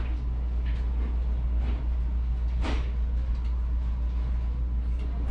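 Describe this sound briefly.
Steady low hum of a HermeLijn tram heard from its cab.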